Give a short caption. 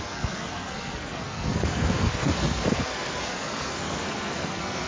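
Hurricane wind and rain making a steady rush of noise.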